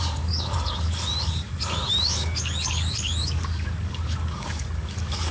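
Birds chirping: many quick, high chirps that sweep up and down, busiest from about one and a half to three seconds in, over a steady low background rumble.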